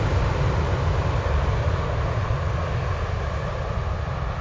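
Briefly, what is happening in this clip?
Airbus A340-300's four CFM56 turbofans at takeoff power during the takeoff roll.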